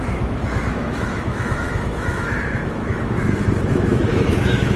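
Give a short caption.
Street ambience: a steady low rumble of city traffic, with birds calling several times over it.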